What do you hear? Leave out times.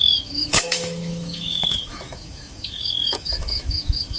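Insects trilling in pulsing bursts with steady short repeated chirps in the trees.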